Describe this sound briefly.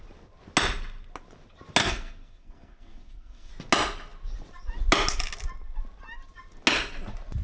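Axe blows chopping into an old dry wooden stump to break it apart.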